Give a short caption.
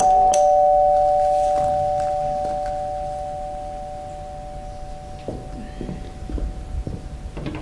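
Electric apartment doorbell ringing.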